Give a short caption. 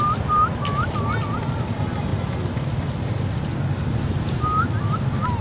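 Baby macaque crying in short high-pitched calls, in two quick series of about six each.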